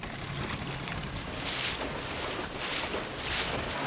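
Dinghy outboard motor running at speed through choppy water, a steady low hum under wind rushing over the microphone and hiss from water against the hull. The hiss swells several times.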